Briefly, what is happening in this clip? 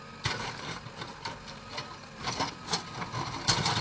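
JCB 3DX backhoe loader's diesel engine running under load as the backhoe bucket digs into stony ground, with repeated knocks and scrapes of rock against the bucket.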